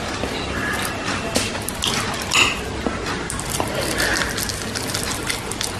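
A metal spoon clinking against a plate while chicken pilau rice is mixed, with one sharp clink about two seconds in and a smaller one just before it. Around it, faint squishing of rice being worked by hand.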